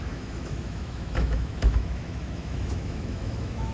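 Street ambience: a steady low rumble of road traffic, with two heavy thumps about one and a half seconds in.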